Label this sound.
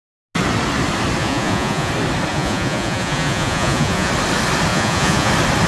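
surf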